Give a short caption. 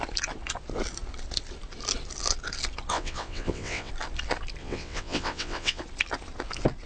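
Close-miked eating sounds from a mukbang of red-braised beef bone marrow: wet chewing and smacking, with a dense run of quick wet clicks and squelches.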